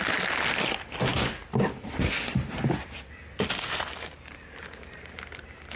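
Clear plastic bags crinkling as bagged cables and parts are handled, with a few sharp light clicks among the rustle, dying down to near quiet for the last couple of seconds.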